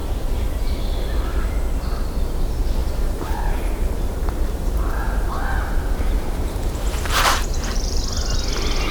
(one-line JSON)
{"title": "Eurovelo, Polska - crows getting away", "date": "2019-06-11 16:36:00", "description": "trying to catch a group of active crows on a forest path. (roland r-07)", "latitude": "54.79", "longitude": "17.75", "altitude": "14", "timezone": "Europe/Warsaw"}